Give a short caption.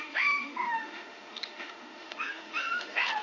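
Dogs whining and yipping in rough play: a run of short high-pitched calls, a pause.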